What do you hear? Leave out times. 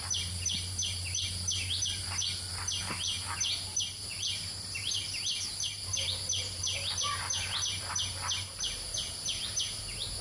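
Forest wildlife ambience.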